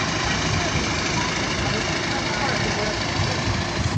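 Steady street ambience dominated by the low hum of car engines from traffic and the car park below.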